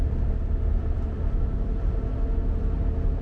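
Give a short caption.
Inside a diesel multiple unit train running at speed: a steady heavy rumble of engine and wheels on the track, with faint steady whining tones above it.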